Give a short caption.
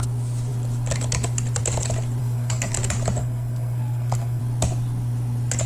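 Continuous typing on a Keebio Iris Rev. 3 split keyboard with an FR4 sandwich case, waxboiled SKCM Ivory Alps switches and Apple Extended Keyboard II keycaps: a very even stream of key clacks, over a steady low hum.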